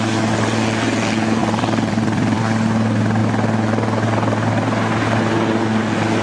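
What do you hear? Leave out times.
Air ambulance helicopter hovering low and turning near the ground, its rotor and engines making a loud, steady noise with a low hum.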